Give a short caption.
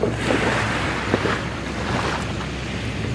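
Steady wind and small waves washing on the shore, with a few light clicks and taps from gear being handled.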